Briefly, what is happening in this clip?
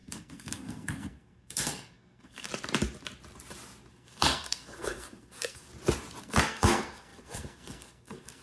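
Cardboard shipping box being handled and opened: scraping and rustling of cardboard and packing material, broken by irregular sharp clicks and knocks.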